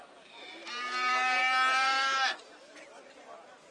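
A calf bawling once: a single loud call of about a second and a half, held on one pitch and dropping away at the end.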